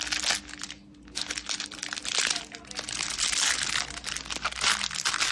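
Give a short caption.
Crinkling and tearing of a Parle-G biscuit packet's plastic wrapper, with scissors cutting the inner plastic sleeve.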